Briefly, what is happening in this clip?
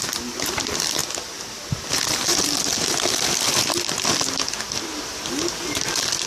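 Clear plastic bags holding plastic model-kit runners crinkling and rustling as they are handled, coming in bursts that swell and ease, with a few soft knocks as the parts are moved.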